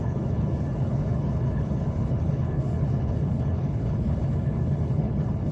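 Steady cabin noise inside an Embraer ERJ-145XR on final approach with flaps down: a deep, even rumble from its rear-mounted Rolls-Royce AE3007 turbofans and the airflow, with faint steady high tones above it.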